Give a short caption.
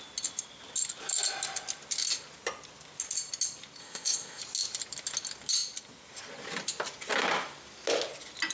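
Hand ratchet and socket clicking on a harness mounting bolt, with irregular metallic clinks and clanks of tools and hardware being handled.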